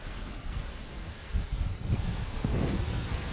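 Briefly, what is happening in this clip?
Wind buffeting the microphone in uneven gusts, a loud low rumble that rises and falls throughout, over a fainter hiss of wind and leaves.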